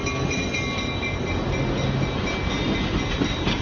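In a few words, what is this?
diesel locomotive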